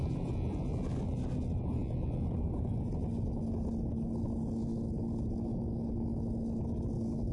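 Motorcycle riding at a steady speed, its engine running under loud wind rush on the microphone; a steady hum comes in about three seconds in.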